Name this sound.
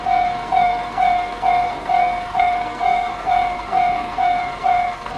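level crossing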